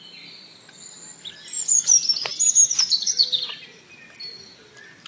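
A flock of small birds chirping: a rapid run of high chirps, stepping down in pitch, starts about one and a half seconds in, with scattered single chirps around it and a sharp click near the end.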